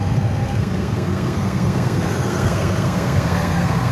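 Kertajaya passenger train's stainless-steel coaches rolling past close by: a steady low rumble of wheels on the rails, with a faint steady whine over it.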